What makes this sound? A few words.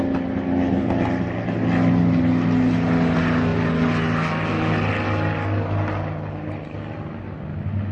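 aircraft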